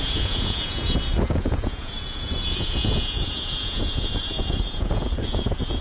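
A large group of motorcycles riding together, their engines running in a continuous steady rumble, with wind buffeting the microphone.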